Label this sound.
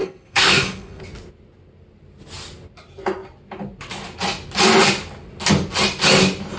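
microwave casing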